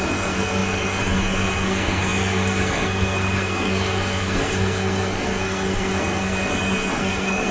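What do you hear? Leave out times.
Geeetech Giantarm D200 3D printer printing.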